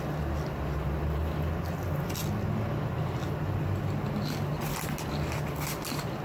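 Biting into and chewing a fried egg roll close to the microphone, with a scatter of sharp crisp crunches, the loudest cluster a little past halfway, over a steady low hum.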